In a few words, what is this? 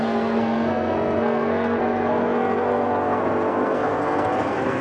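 drag car engine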